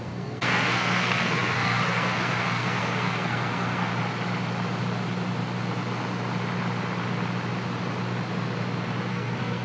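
Smoke venting from a manhole under a parked car after an underground electrical explosion: a steady rushing hiss that starts abruptly about half a second in, over a constant low hum.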